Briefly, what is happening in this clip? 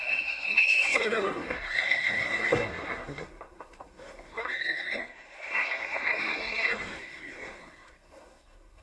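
Horse neighing: two long whinnies.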